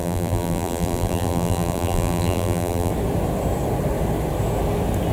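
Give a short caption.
GE GEU40 diesel-electric locomotive with a GEVO-12 diesel engine running as it approaches slowly: a steady low rumble.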